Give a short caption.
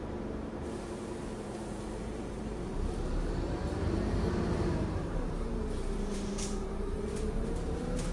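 Scania N230UD double-decker bus's diesel engine heard from inside the passenger saloon while under way.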